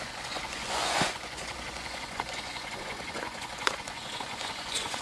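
Small homemade oscillating Stirling engine running: a soft, even hiss with a few light clicks here and there and a brief louder rush about a second in.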